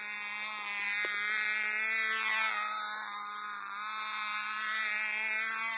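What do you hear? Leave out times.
Cox model airplane's tiny two-stroke engine running in flight.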